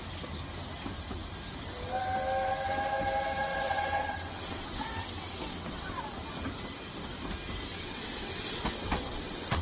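Train running with a steady carriage rumble, while the locomotive ahead sounds one long warning blast of its chord whistle, several notes held together for about two and a half seconds, for the level crossing. A few sharp knocks from the wheels come near the end.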